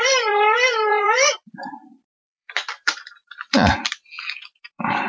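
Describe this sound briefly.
The hand-cranked dynamo of a wind-up LED torch, turning freely after repair, whines as the crank is turned.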